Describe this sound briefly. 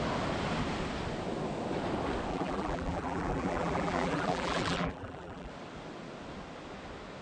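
Sea surf breaking and washing up over a sandy beach.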